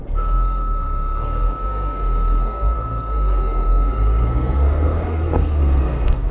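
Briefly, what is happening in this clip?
Engine and road noise inside a slowly moving car: a steady low rumble that swells several times.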